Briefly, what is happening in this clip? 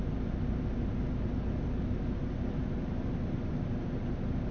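Inside a Nissan Diesel KL-UA272KAM city bus: the diesel engine and drivetrain run steadily with a constant low hum and road noise.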